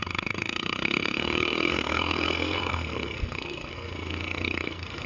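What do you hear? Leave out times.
Vintage 500 cc motocross motorcycle engine heard from on board at race pace, revving up and down through the turns.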